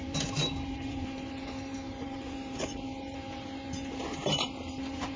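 Steel bar stock and tube pieces clinking as they are handled and set down: a handful of separate sharp metallic clinks, the loudest a little past halfway, over a steady low hum.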